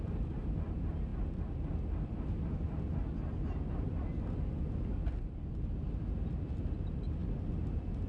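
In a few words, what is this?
airliner cabin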